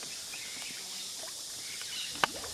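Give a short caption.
Creek water sloshing against the side of a wooden boat as a pole stirs the water.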